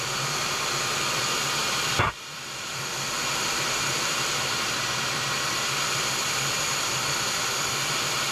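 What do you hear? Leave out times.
Steady cockpit noise of a MiG-29 fighter in flight: a constant rush of air over the canopy together with the jet engines' hum.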